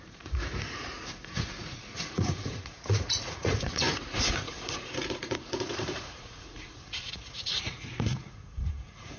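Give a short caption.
Intermittent handling noises.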